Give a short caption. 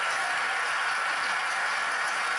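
Audience applauding: a steady, even wash of clapping that holds at one level throughout.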